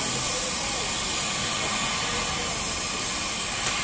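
Oxy-fuel gas torch hissing steadily as its flame heats a steel steering part.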